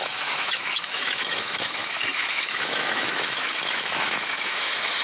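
Steel spring-tooth harrow dragged over loose crusher-run gravel: a steady, dense scraping and rattling of stones under the teeth.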